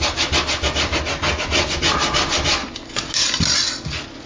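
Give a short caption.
Hands rubbing and scratching over glued-down wood panels on a countertop, the fingers feeling along the seams for a raised ridge.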